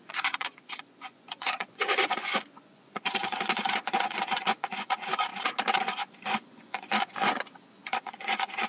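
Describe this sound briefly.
Hand tool shaving and rasping along the edge of a wooden boat frame in bursts of strokes with pauses between, cutting a bevel, with scattered light knocks of tools on the bench.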